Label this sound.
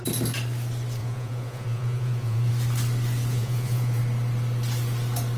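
shower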